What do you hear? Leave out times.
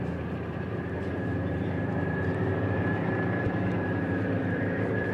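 Heavy tracked armoured vehicles driving by, among them a Type 74 tank with its air-cooled diesel engine, running steadily and loudly. A high whine sits above the low engine note.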